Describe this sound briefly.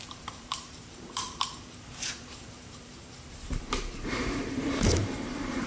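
Handling of an antique pocket watch: a few small, irregular clicks.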